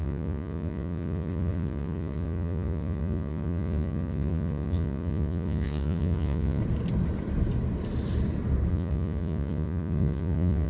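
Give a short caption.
Steady low rumble of a car driving slowly, its road and engine noise heard from inside the cabin.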